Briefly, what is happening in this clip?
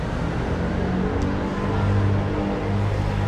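Town street ambience of road traffic.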